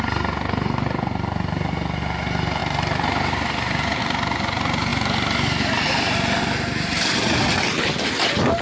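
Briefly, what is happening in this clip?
Low-flying military helicopter running loud and steady, the beat of its rotor and the whine of its turbine continuous.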